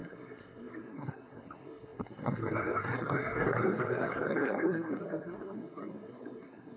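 Scuba breathing heard underwater through a regulator: a short hissing inhale at the start and again near the end, with a longer crackling rush of exhaled bubbles in between.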